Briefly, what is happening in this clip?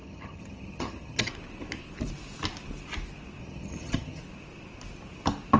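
Scattered light clicks and taps of circuit boards being handled and set against a plastic solderless breadboard.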